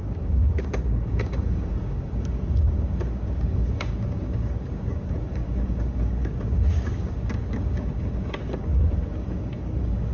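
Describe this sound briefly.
Hand screwdriver turning a screw into a smart lock's metal back plate on a door: scattered light clicks and taps, with a few low thuds spread through.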